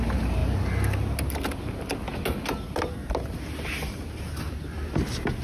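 Sharp clicks and knocks as a Honda Activa scooter's seat and under-seat storage are handled and a backpack is put in, over a low rumble. There are about five quick clicks in the middle and two louder knocks near the end.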